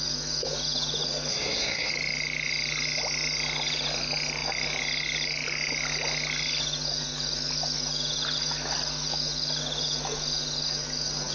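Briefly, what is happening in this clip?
Night chorus of crickets chirping steadily in fast pulses.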